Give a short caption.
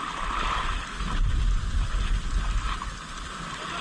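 Small waves washing gently onto a sandy beach, an even wash of water noise.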